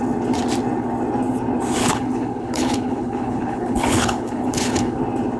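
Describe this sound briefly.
Pokémon trading cards being flipped through one at a time.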